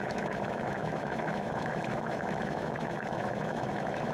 Soundscapes > Indoors
Boiling water on an induction stove
Boiling pot of water on an induction stove, balcony door open. Recorded on a Thronmax MDrill One USB microphone.
hum, bubbling, water, boiling